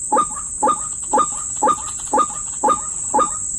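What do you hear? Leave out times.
White-breasted waterhen calling.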